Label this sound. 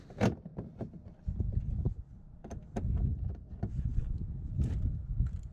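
cordless drill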